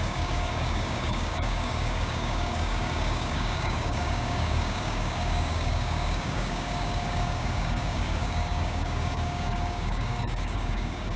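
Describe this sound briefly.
Trenitalia ATR 365 tilting diesel multiple unit idling steadily while standing at a station platform: a low engine rumble under a constant whine.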